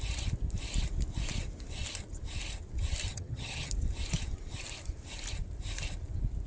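Fishing reel being cranked quickly to bring in a hooked fish: a rhythmic rasping whir, about three to four strokes a second, that stops near the end, over a low rumble.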